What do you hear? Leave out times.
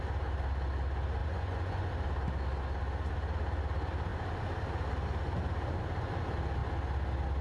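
Diesel railcar engines idling at a station platform, a steady low rumble.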